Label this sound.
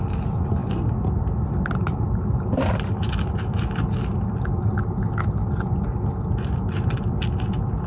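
cat eating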